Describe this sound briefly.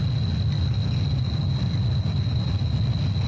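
Seismometer recording of a magnitude 3.6 earthquake played back as sound: a loud, steady low rumble with a thin constant high tone above it. This is the lingering echo of the quake's seismic waves.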